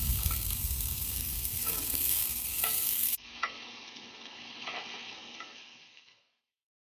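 Flour-coated chicken breast strips sizzling in a hot grill pan, a steady frying hiss with a few light clicks. The sizzle drops sharply about three and a half seconds in and fades out, leaving silence near the end.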